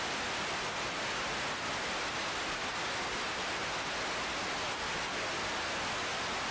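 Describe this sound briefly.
Steady static hiss, even across the whole range from low rumble to high hiss.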